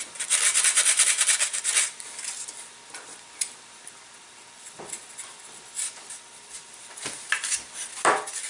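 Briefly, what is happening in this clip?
Hand sanding with a small piece of sandpaper on the wooden spacer blocks of a balsa and plywood model fuselage, taking them down flush with the blind nuts.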